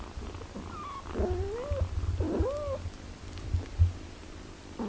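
A nursing cat purring with a steady low rumble, while the eight-day-old kittens give a few short squeaky mews that rise and fall, about a second in, again at about two and a half seconds, and briefly near the end. A low bump sounds about four seconds in.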